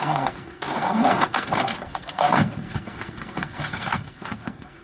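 A large cardboard shipping box being opened by hand: an irregular run of scraping, ripping and knocking cardboard as the flaps are pulled open, with a longer rasp about a second in.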